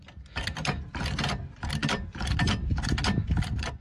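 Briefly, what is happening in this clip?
Hydraulic trolley jack being pumped to raise a car.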